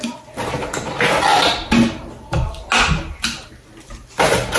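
Plastic food-container lids handled and knocked together: a series of irregular short clatters and rustles, loudest near the end.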